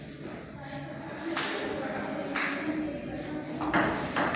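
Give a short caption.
Table tennis ball clicking sharply off the paddles and table in a rally.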